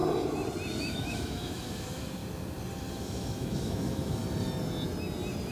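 Electric motor and propeller of an OMP Super Decathlon RC airplane flying overhead: a faint whine that glides slowly in pitch, over a steady rushing background.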